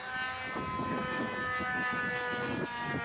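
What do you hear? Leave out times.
Radio-controlled model airplane's engine buzzing overhead.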